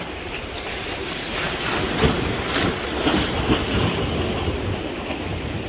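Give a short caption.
Small sea waves washing against the boulders of a rock breakwater.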